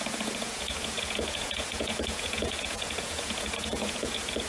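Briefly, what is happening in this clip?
Fast typing on a Mercutio 40 mechanical keyboard fitted with lubed and filmed Alpaca linear switches and foam between bottom plate and PCB.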